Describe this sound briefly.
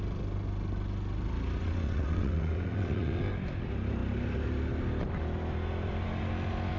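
Honda Super Cub C125's 125 cc single-cylinder four-stroke engine and exhaust running under way.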